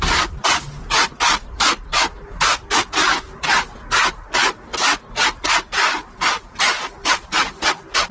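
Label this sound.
rake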